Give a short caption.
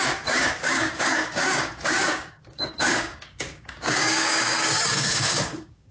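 Black & Decker electric drill with a step bit boring through a plastic container lid.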